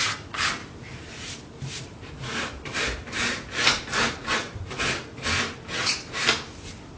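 Sandpaper rubbed back and forth along the edge of an unfinished wood board in quick strokes, a little over two a second, smoothing off splinters; the strokes pause near the end.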